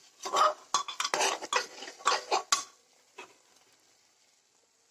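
Metal spoon scraping and clinking against steel cookware as ground masala paste is scraped into the pan and stirred into the fried spices. It goes in quick strokes for about three seconds, then stops.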